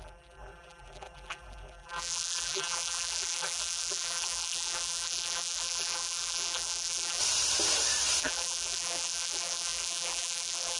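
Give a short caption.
Duck pieces in a thick masala gravy sizzling on a large tawa while a metal spatula scrapes and turns them.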